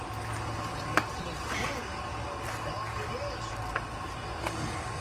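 A quiet room with a low hum and a few faint, sharp clicks, one about half a second in and two more later, from a lidded plastic drink cup being handled.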